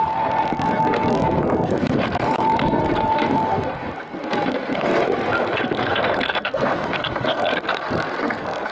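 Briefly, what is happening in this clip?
Wind buffeting the microphone and water rushing and splashing along the hull of an A-class catamaran sailing at speed, with many sharp slaps and spray hits.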